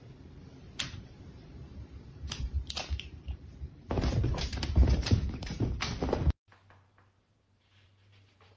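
A plastic shopping bag crinkling and crackling as a cat moves against it, first in scattered crackles, then loud and dense for about two seconds before it stops suddenly. A faint low hum follows.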